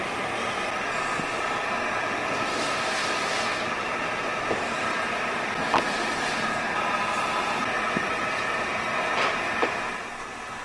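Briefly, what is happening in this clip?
Ceramics-factory machinery running steadily: a constant mechanical hum with a few faint steady tones.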